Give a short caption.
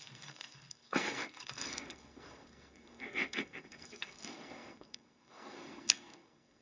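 Crisp crumb coating of a deep-fried cutlet sandwich crackling in short bursts as gloved hands grip, lift and squeeze it.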